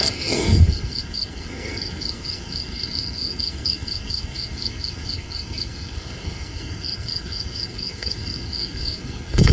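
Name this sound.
air rifle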